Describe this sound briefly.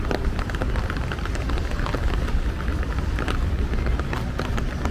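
Steady rain in a city street: a constant hiss with many sharp drop ticks scattered through it, over a steady low rumble.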